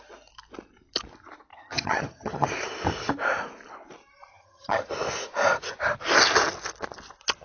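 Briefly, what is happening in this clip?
A person chewing and crunching food close to the microphone, in irregular bouts with short pauses.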